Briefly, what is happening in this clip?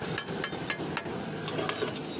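Metal spatula scraping and tapping on a hot iron griddle as a rolled dosa is chopped into pieces.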